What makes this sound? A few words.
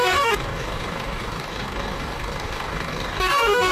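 vehicle horn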